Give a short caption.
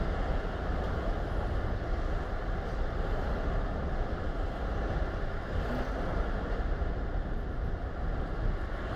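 A car driving along a road: steady tyre and road noise over a low rumble.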